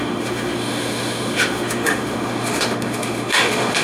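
A handful of short, sharp plastic clicks and crackles as a DDR2 laptop RAM module is worked out of its plastic blister pack, the loudest about three and a half seconds in, over a steady low hum.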